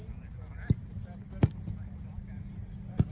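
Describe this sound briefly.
Three sharp thumps of a foot striking a football.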